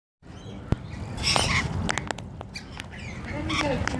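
Rainbow lorikeets calling with short squawks and chatter while bathing and splashing in a shallow pool, loudest about one and a half seconds in.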